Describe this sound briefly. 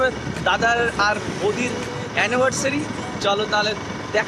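Voices talking and laughing over a motorbike riding along a road at night, with the bike's running and road noise underneath.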